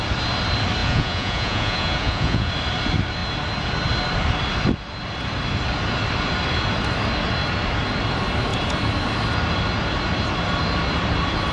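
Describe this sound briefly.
Boeing 777-200LR's twin GE90 turbofan engines at takeoff thrust, from the run down the runway through lift-off and climb-out overhead.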